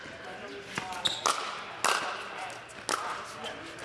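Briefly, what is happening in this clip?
Pickleball rally on a hard indoor court: paddles hitting the plastic ball in sharp pops at irregular intervals, with ball bounces, in a large hall. Voices and hits from neighbouring courts run underneath.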